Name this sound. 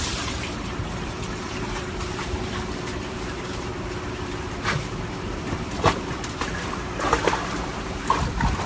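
dog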